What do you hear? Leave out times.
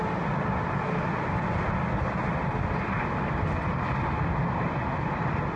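Steady drone of highway traffic, cars and semis passing continuously.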